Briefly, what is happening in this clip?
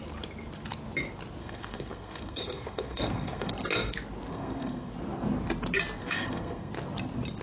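Close-up chewing and wet mouth sounds of someone eating stuffed bell peppers, with sharp clicks of a metal fork tapping and scraping on a plate scattered throughout.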